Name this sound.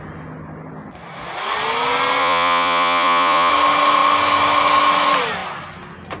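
hot-air blower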